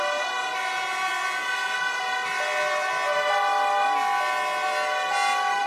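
Several vehicle air horns blowing long, overlapping blasts at different pitches, forming a dense, shifting chord as single horns start and stop.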